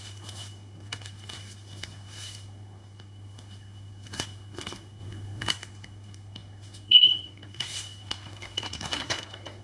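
Plastic seasoning packet crinkling and rustling as it is shaken over raw chicken pieces in a glass bowl, with small scattered clicks and taps. A single short high beep about seven seconds in is the loudest sound. A low steady hum runs underneath.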